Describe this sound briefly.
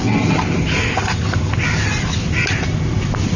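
Handling noise from a small plastic precision screwdriver-bit case and its cardboard box: rustling and scraping as the case slides out.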